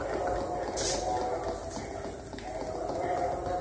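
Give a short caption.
Cooking oil poured from a plastic bottle into an empty black iron kadai: a thin stream of oil trickling and dripping into the pan. A few light knocks.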